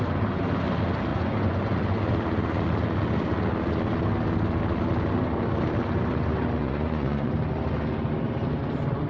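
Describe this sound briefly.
Patrol helicopter flying overhead.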